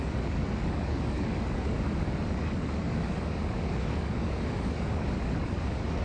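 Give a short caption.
Cessna 172 in steady cruise: a constant drone of the engine and propeller under heavy wind rush over the wing-mounted camera, with no change in pitch or level.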